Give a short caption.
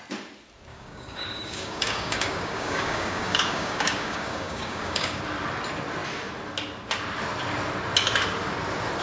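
Metal clicks and clanks as the clamp nuts of a hydraulic butt fusion welding machine are fitted and tightened with a wrench around an HDPE pipe.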